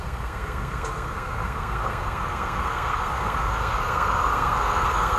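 An Alstom Régiolis regional train approaching along the track, its rolling noise rising steadily as it nears.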